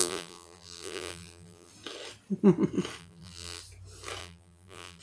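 Raw celery stalk being bitten and chewed: a loud crisp crunch right at the start, then a run of softer chewing crunches. A brief hummed vocal sound from the eater comes about halfway through.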